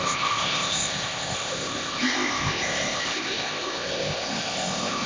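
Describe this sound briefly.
Small electric motor and propeller of an indoor foam RC model plane running with a steady thin high whine, its pitch shifting as it flies, echoing in a large sports hall. Voices murmur in the background.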